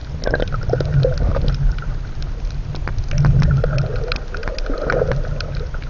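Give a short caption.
Muffled underwater sound picked up by a submerged action camera in its housing.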